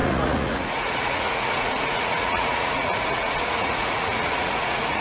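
Steady rushing noise of industrial process-tank machinery and ventilation. About a second in it changes from a low rumble to a brighter hiss carrying two faint steady whining tones.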